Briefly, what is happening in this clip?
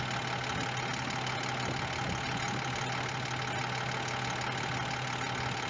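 Loud, steady engine-type mechanical running with a strong low hum and a steady higher tone.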